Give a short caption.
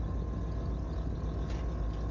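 Supercharged engine of a rusty Chevrolet 3100 pickup rat rod, rumbling steadily at idle and low speed as it pulls away.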